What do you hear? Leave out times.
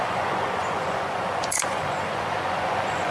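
Wrench working a lower-unit bolt on an outboard motor loose: a scattering of sharp metallic clicks and clinks, some in quick pairs or short runs, over a steady outdoor hiss.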